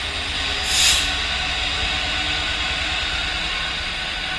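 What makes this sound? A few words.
freight train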